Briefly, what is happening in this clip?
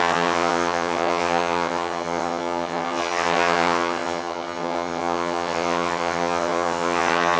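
Sea surf breaking and washing up a sandy shore.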